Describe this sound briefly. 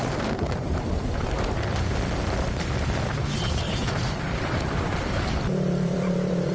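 A motor vehicle's engine running with wind rushing past.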